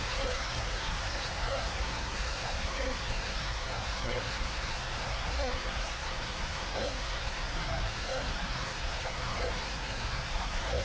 14:24 Berlin, Wuhletal - wetland / forest ambience
Deutschland, 12 June 2021, ~14:00